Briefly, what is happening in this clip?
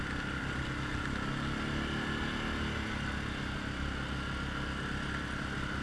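ATV engine running while riding along a sandy track, its pitch rising and falling slowly with the throttle.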